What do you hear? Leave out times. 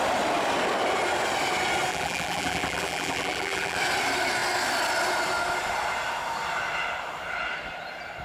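An EU07 electric locomotive and its InterCity coaches pass at full line speed.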